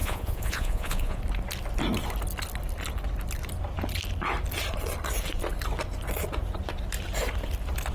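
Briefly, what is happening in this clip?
Close-up chewing, biting and crunching as chicken pieces in gravy are torn apart by hand and eaten, a run of irregular wet clicks and crunches. A steady low hum runs underneath.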